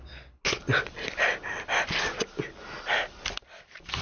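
A person breathing hard and fast close to the microphone, a quick run of short, gasping breaths with a brief pause near the end.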